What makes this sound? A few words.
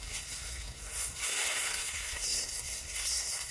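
dry leaves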